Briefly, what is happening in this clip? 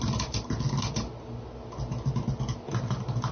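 Typing on a computer keyboard.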